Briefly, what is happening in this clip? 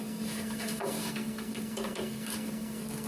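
Scattered light clicks and knocks of a hutch panel being seated and its cam locks turned with a cross-point screwdriver.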